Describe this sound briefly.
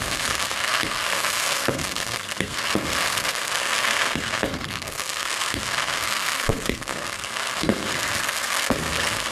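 A consumer fireworks battery (cake) firing in a continuous sequence.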